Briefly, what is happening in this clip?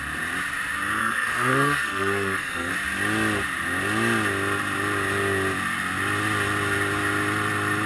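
1974 Rupp Nitro 340 snowmobile's two-stroke engine running again after stalling from a pinched gas line, revved up and down in quick blips.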